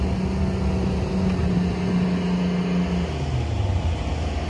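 Concrete truck's diesel engine running at raised revs with a steady hum, then dropping to a lower idle about three seconds in.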